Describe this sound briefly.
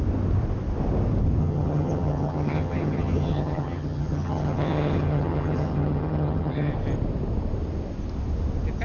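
Wind rushing over an action camera's microphone in flight under a tandem paraglider: a loud, steady low rumble, with indistinct voices now and then.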